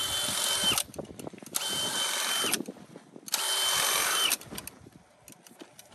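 Cordless drill driving the Quick Cut Greens Harvester's reciprocating cutting blade and sweeping brush as it cuts salad greens, run in three bursts of about a second each, the motor's whine dropping as each burst stops.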